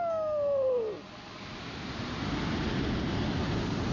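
Sea waves washing in over a pebble beach. The surf swells louder after about a second, once a single long pitched note that slides downward has died away.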